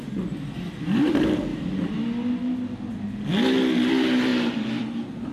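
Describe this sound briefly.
Lamborghini Aventador's naturally aspirated V12 revved in three short blips.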